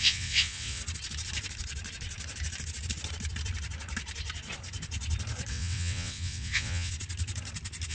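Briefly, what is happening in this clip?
Hand trigger spray bottle spraying engine degreaser onto the engine: a repeated hiss of spray, with a few sharp clicks.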